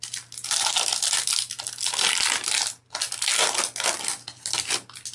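A foil Topps Stadium Club baseball-card pack wrapper being torn open and peeled apart, crinkling, in two long stretches with a short break between them.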